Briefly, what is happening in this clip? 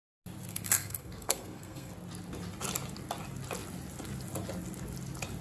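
A wooden spatula stirring instant noodles in a pot of simmering vegetable broth: scattered sharp knocks and scrapes against the pot.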